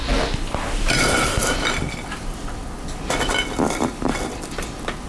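Scattered light clinks and taps of a metal spatula and utensils against a plate and counter as freshly fried French fries are handled.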